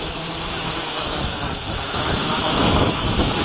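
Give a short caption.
Q450 quadcopter's electric motors and propellers buzzing as it flies in gusty wind, with wind buffeting the microphone in uneven surges.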